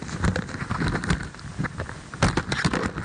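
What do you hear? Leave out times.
A loud, dense run of irregular crackles and knocks over a low noise.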